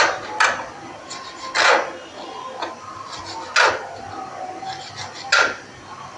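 Small kitchen knife cutting goat intestine on a plastic cutting board: about five faint, irregularly spaced taps of the blade on the board.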